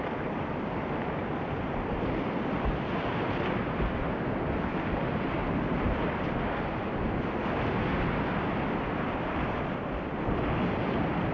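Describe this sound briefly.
Whitewater of a steep alpine river rushing loudly, heard close up from a kayak in the rapids.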